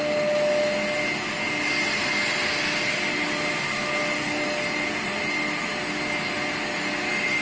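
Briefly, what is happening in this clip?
Air-cooled spindles of a four-head CNC router running at high speed while cutting grooves into an MDF cabinet-door panel: a steady high whine with a rushing cutting noise that swells several times.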